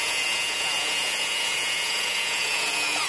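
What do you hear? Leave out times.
Makita M2300 compound miter saw motor switched on, quickly reaching full speed and running free with a steady high whine, with no cut made.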